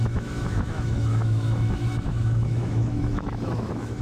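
Motorboat engine running steadily at speed, with water rushing and splashing along the hull and wind buffeting the microphone.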